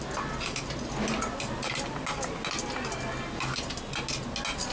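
Irregular light clinks and taps, a few a second, as hands handle small brinjals on a glass plate, with glass bangles on the wrist jingling.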